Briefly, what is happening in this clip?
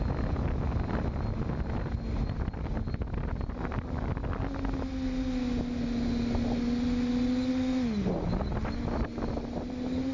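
TBS Discovery quadcopter's electric motors and propellers humming steadily in flight, heard from the GoPro it carries, over wind noise on the microphone.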